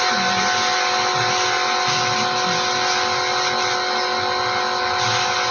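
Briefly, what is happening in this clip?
Air compressor running steadily: a constant mechanical drone with an even high hiss.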